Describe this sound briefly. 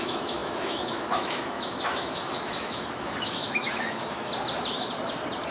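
Birds chirping and trilling in a dawn chorus: many quick, high calls overlapping throughout.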